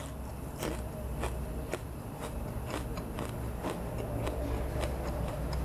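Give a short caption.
A person chewing and biting food close to the microphone, with scattered crunches and clicks throughout, over a steady low background hum.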